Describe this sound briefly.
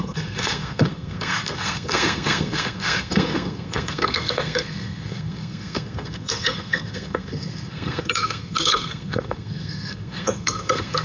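A 13 mm box-end wrench clinking and scraping on the bolts of a rusty HX35 turbine housing as they are worked loose by hand without a hammer: scattered light metal clicks and scrapes with a few sharper clinks.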